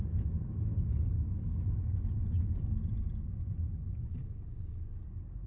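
Steady low engine and road rumble heard from inside the cabin of a moving car, easing off slightly in the second half.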